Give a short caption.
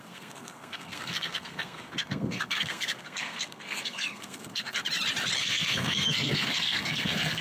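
Canada geese honking among a mixed flock of waterbirds calling, in several bursts.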